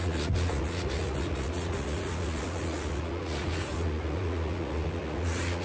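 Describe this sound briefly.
Paper shop towel rubbing in irregular strokes over painted wood, working black furniture wax into the finish, over a steady low hum.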